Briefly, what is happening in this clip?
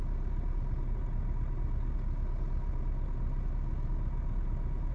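Heavy truck engine running steadily: a constant low drone with a thin, steady whine above it, with no change in engine speed.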